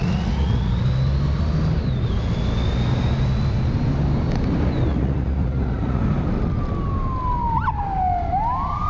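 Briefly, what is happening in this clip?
Motorcycle engine running under steady wind rush, with sirens wailing over it.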